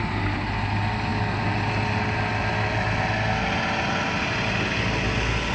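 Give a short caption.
Engine of a truck-mounted forklift running steadily as it drives across gravel toward and past close by, getting slightly louder as it nears.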